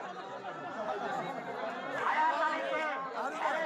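Men's voices talking over one another, with crowd chatter beneath; one voice grows louder about halfway through.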